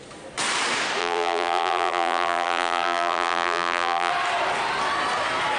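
A starter's pistol fires for the relay start about half a second in, then a crowd of spectators keeps cheering and shouting loudly.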